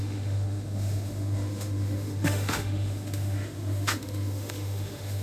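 A steady low hum that pulses slightly, with a few short rustles and soft knocks about two and a half seconds in and again near five as a folded suit is handled and set down on a table.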